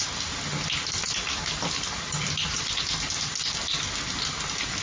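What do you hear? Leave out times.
Red-lentil tikka kabab patties shallow-frying in hot oil in a pan: a steady sizzle full of small crackles and pops, with a few louder clicks along the way.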